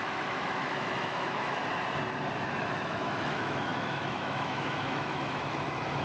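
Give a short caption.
Mercedes-Benz coach's rear-mounted diesel engine labouring steadily up a steep grade, heard from close behind.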